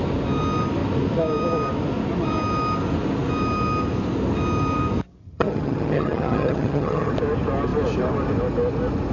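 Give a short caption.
A vehicle engine runs with a wavering pitch.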